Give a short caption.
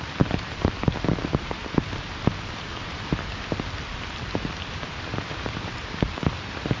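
Steady monsoon rain, a continuous hiss with many sharp drops striking close by.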